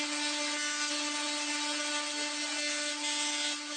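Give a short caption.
Tesla coil discharging.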